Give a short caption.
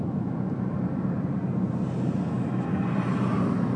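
Car driving.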